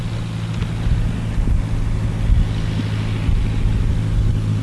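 Cirrus SR22 single-engine propeller plane's six-cylinder piston engine, heard from far off on the runway: a steady low drone, with a rushing sound building from about halfway through.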